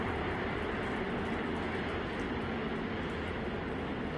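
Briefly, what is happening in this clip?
Super Heavy booster's 33 Raptor engines firing at full thrust during ascent: a steady rocket rumble that slowly gets quieter as the vehicle climbs away.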